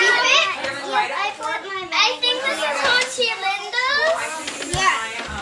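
Several young children talking and exclaiming over one another in high, overlapping voices, with a short knock about five seconds in.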